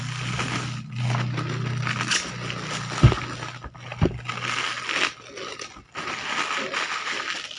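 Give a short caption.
Clear plastic wrapping on books crinkling and rustling as it is handled.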